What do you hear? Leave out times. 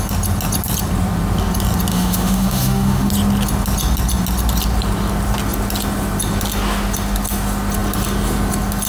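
Barber's scissors snipping hair over a comb in quick runs, working scissor-over-comb to start a taper.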